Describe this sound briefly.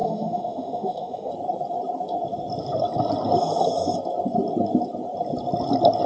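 Underwater sound from a scuba dive: constant low water noise.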